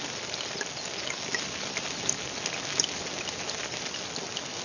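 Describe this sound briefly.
Steady rain falling into a garden pond: an even hiss with many sharp, scattered drop ticks.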